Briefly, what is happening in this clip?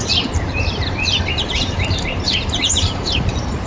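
Small songbirds chirping many times in quick, short falling notes, with a few rapid trills, over a steady low rumble.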